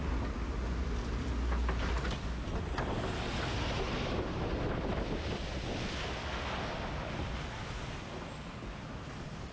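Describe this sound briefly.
Log flume boat ride.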